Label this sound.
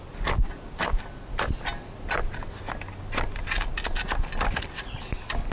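digging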